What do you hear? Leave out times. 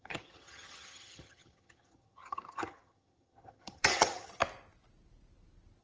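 Foam beads crackling and popping as hands knead and squeeze them into slime in a glass tray.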